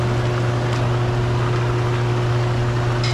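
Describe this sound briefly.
Steady rushing of churning water in a dam's tailrace, with a constant low hum underneath.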